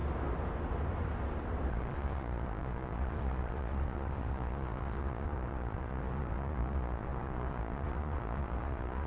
Campolide, Portugal - Horta da Rua A
Rua A, Serafina, Lisbon
21 October, 15:38